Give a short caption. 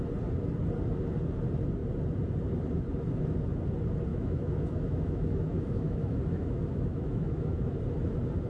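Steady cabin noise of an Airbus A320 airliner in flight, heard from inside the passenger cabin: an even, low rush of airflow and engine noise that holds constant throughout.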